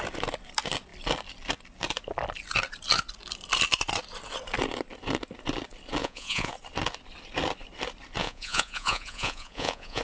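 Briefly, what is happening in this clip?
Hard clear ice being bitten and crunched between the teeth close to a clip-on microphone: a dense, continuous run of sharp cracks and crunches.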